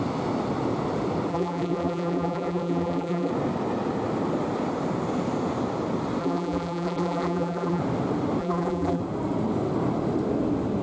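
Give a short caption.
Yellow 115-series electric train running along the platform.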